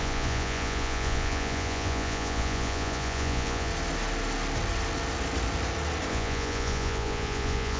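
The electric motor and drive gears of a T-Rex 500 RC helicopter whine steadily in flight, heard from inside its scale Black Hawk fuselage. Heavy low buffeting from the rotor wash runs under the whine, and the main tone dips slightly near the end.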